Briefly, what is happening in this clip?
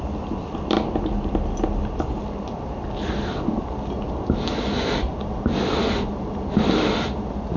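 A spatula folding whipped cream and a yogurt mixture together in a glass bowl: soft, wet, squishing strokes, with a few sharp taps of the spatula against the glass.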